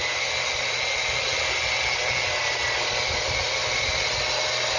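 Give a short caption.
Small 12-volt electric oil extractor pump, powered from the car battery, running with a steady whine and buzz.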